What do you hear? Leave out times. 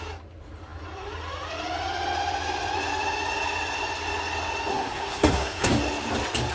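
Neato D7 robot vacuum running.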